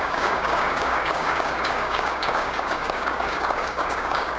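Audience applauding: many people clapping together, holding steady throughout.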